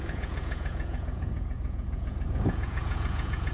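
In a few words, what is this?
tractor engine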